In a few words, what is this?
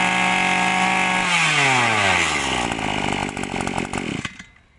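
brush cutter engine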